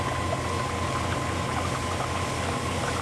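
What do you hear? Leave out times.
Electric garaetteok (Korean rice-cake) extruder running while extruding rice-cake ropes.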